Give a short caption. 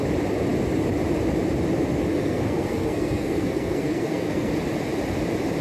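Sea surf breaking on a sandy beach, with wind rumbling on the microphone: a steady rushing noise with no pauses.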